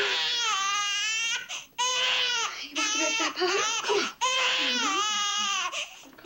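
An infant crying: a run of long, high wails, about five, each broken off by a short catch of breath.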